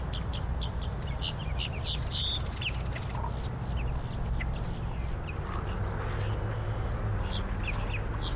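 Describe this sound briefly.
Wild birds calling in a marsh.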